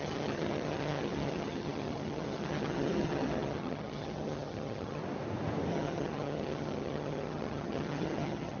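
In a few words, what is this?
waves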